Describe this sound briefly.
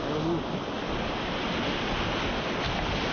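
Whitewater rapids rushing steadily around a kayak.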